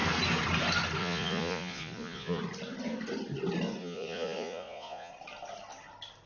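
Water rushing in a small bathroom, then dying away after a couple of seconds into scattered trickles that fade out.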